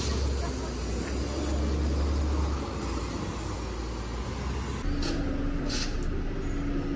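A city bus's engine rumbling as it drives along the road just below, loudest about two and a half seconds in, over steady street traffic. A few sharp knocks follow in the second half.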